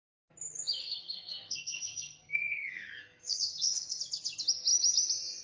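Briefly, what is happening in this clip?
Tledekan gunung, a blue flycatcher, singing.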